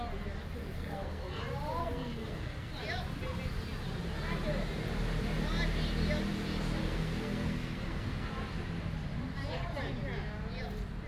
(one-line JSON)
{"title": "西雅里, Hsinchu City - A lot of old people in the park", "date": "2017-10-06 15:59:00", "description": "old people playing chess, A lot of old people in the park, fighter, traffic sound, birds sound, Binaural recordings, Sony PCM D100+ Soundman OKM II", "latitude": "24.80", "longitude": "120.95", "altitude": "19", "timezone": "Asia/Taipei"}